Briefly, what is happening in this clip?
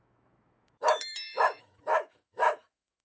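Frog croaking, with no voices.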